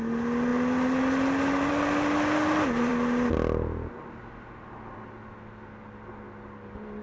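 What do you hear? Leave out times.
BMW M2's turbocharged 3.0-litre straight-six pulling through the gears under throttle. The engine note climbs steadily and drops sharply at each upshift, with sharp snaps at several of the shifts.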